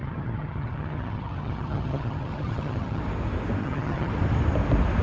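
Road traffic passing, with wind rumbling on the microphone; the traffic grows louder toward the end.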